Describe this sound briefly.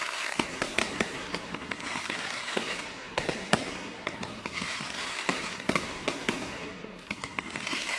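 J-Fireworks Lumberjack firework battery firing.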